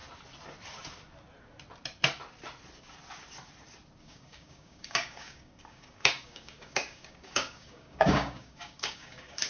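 Scattered light clicks and taps of a cardboard trading-card box being opened and a card set down on a glass counter, with one louder thump about eight seconds in.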